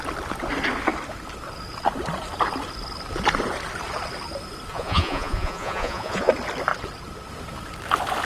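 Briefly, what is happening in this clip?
Pond fish taking food at the surface: small, irregular splashes and slurps on the water.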